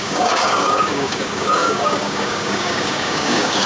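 Steady low rumble of background noise with faint voices and brief higher tones about half a second in and near two seconds.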